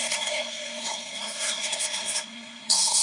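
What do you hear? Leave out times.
Mini wood lathe running with a file held against the spinning wooden handle, scraping and shaping the wood over the motor's steady whine.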